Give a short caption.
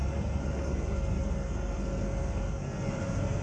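Steady drone of a Zeppelin NT airship's engines and propellers in flight: a continuous low rumble with two steady held tones and a rushing hiss.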